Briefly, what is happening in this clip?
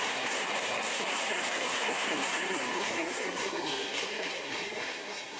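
Steel wheels of the last empty coal hoppers and the caboose of a long freight train rolling past and clattering over the rail joints with a regular clickety-clack.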